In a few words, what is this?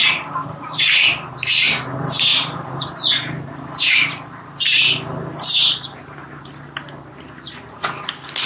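baby monkey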